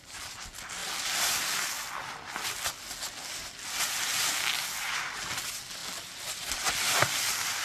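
A soapy sponge squeezed and worked in thick lather of Fabuloso and dish soap: wet squishing and crackling of suds that swells and fades, with a sharper click about seven seconds in.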